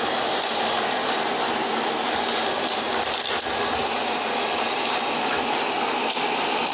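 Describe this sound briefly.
Shark AV2501S robot vacuum running on a hard floor.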